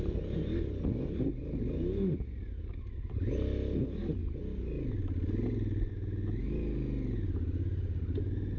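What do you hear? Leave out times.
Honda Africa Twin's parallel-twin engine being ridden off-road, its revs rising and falling again and again with the throttle.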